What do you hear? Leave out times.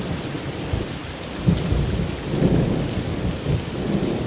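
Rain falling on puddles and wet mud.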